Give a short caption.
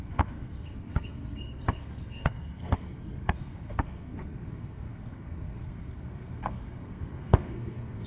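A basketball bouncing on an asphalt court.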